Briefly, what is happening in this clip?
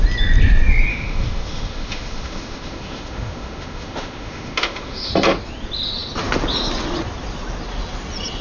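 Outdoor ambience.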